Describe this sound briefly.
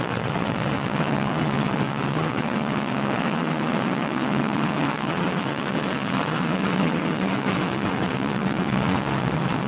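Avro Lancaster four-engined bomber's propeller engines droning steadily as it takes off.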